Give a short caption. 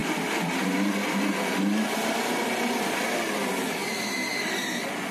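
Off-road 4x4 engine revving in repeated rising and falling surges as the vehicle works its way up a muddy track.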